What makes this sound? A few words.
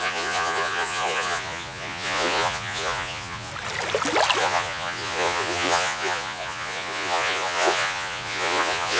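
water waves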